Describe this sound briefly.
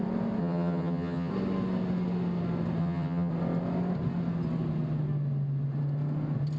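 Car engine heard from inside the car while it is driven hard around a race circuit.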